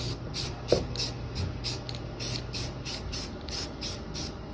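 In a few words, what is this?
spray can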